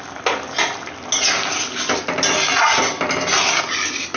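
A spatula clinks twice against a kadai, then scrapes and stirs through thick simmering rice-and-tomato gravy as sugar is mixed in.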